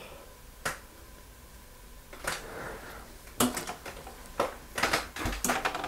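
Laptop keys being pressed: irregular clicks and taps, a few spaced out at first, then a quick run of them a little past the middle.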